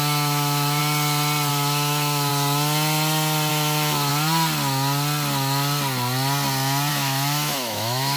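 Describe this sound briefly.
Two-stroke chainsaw revving up and cutting through wood at full throttle, its pitch wavering under the load of the cut.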